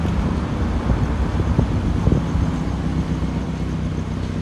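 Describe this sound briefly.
Steady engine and road noise from a vehicle driving slowly down an empty street.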